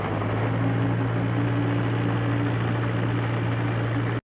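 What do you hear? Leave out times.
Hyundai HX85A excavator's diesel engine starting from silence.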